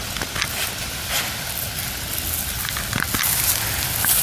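Dry barley ears and straw crackling and rustling as a hand parts and handles them, with a few sharp snaps, several close together about three seconds in.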